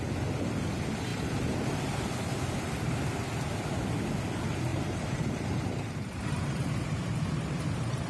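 Traffic on a flooded street: motorbike, tuk-tuk and truck engines running under a steady, noisy wash, with a brief dip about six seconds in.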